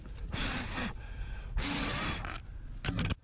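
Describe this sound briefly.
Gloved hands scraping and brushing moss and dirt off the surface of a boulder in irregular, rough strokes.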